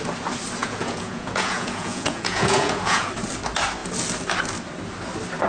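Bread dough being worked on a granite countertop with a metal bench scraper: scraping against the stone, with several irregular knocks and thumps, the loudest cluster about halfway through.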